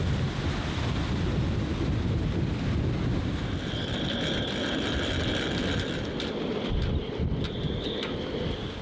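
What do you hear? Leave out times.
Strong wind buffeting the microphone over choppy water, with waves washing in the background.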